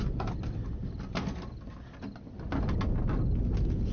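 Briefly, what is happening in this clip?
Low rumbling drone of a horror soundtrack with scattered clicks.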